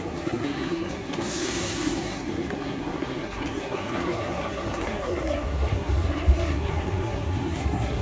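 Steady machine hum with a constant whine held throughout, and a deeper rumble that comes in about five and a half seconds in, under faint voices of people nearby.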